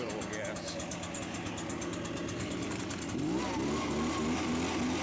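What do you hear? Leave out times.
Echo PB-580T backpack leaf blower's 58.2 cc two-stroke engine warming up just after a cold start: idling.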